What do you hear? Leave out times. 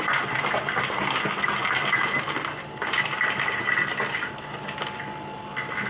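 Ice cubes and milk rattling and sloshing inside a closed stainless-steel flask that is being shaken hard by hand.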